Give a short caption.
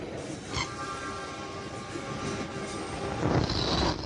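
A diesel-locomotive-hauled passenger train approaches and passes at speed. Its rumble builds to a peak.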